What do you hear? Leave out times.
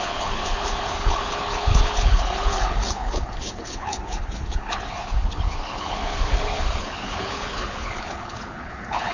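A hand fish scaler scraping the scales off a bluegill in repeated strokes.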